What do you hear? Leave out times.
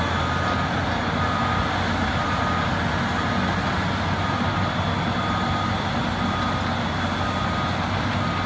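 Diesel engines of a Caterpillar 621B wheel tractor-scraper and a crawler dozer running steadily under load as the dozer push-loads the scraper.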